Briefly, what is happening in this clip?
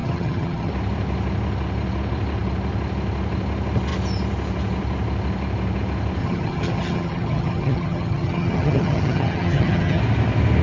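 Caterpillar C13 diesel engine of a 2009 NABI 416.15 (40-SFW) transit bus, heard inside the cabin from the rear seat, running with a steady deep drone.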